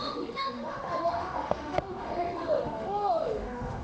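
Children's voices calling and chattering as they play in a swimming pool, with a short sharp sound about two seconds in.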